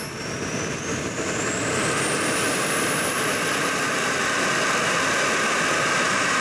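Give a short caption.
Model jet's 80-newton Swiwin kerosene turbine running, a steady rush with a high whine on top.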